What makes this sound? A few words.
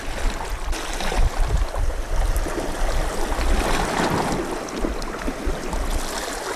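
sea waves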